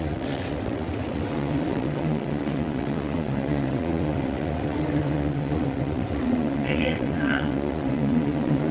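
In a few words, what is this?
hydraulic elevator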